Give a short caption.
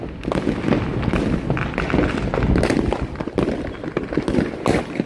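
Many fireworks and firecrackers going off all around in a dense, unbroken run of bangs and crackles.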